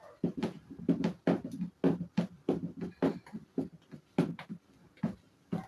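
Plastic paddle stirring thick liquid detergent in a plastic basin: a quick, irregular series of short knocks and squelches, about three strokes a second.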